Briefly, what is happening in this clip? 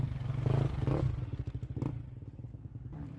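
Enduro dirt bike engines revving and easing off, the pitch rising and falling.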